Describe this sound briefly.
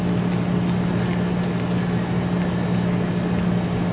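A steady low hum, with a few faint soft clicks of a wooden spatula stirring and lifting cooked spaghetti in a frying pan.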